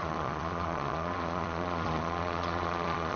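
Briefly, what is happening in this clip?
Stepper-driven milling machine axis buzzing steadily as it oscillates under closed-loop encoder control: the PID proportional gain is set far too high (P of 1000), causing violent vibration on the axis.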